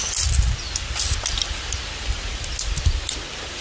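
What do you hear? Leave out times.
Dry twigs and sticks snapping and clacking as they are broken and handled for kindling, with scattered sharp cracks.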